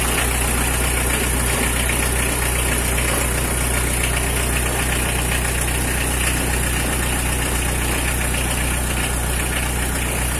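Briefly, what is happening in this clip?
Mitsubishi L300 pickup's engine and rear drivetrain running in third gear with the rear wheels jacked off the ground and spinning: a steady low hum and rumble from the propeller shaft, differential and rear wheel bearings. It is being checked for the rumble of a worn rear wheel bearing or a worn differential bearing.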